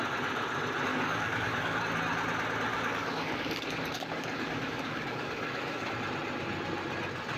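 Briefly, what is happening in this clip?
Heavy vehicle's engine running steadily close to the microphone.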